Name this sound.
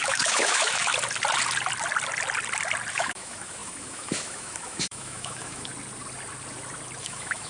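water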